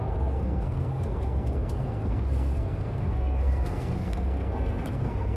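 City street traffic: a steady low rumble of vehicle engines.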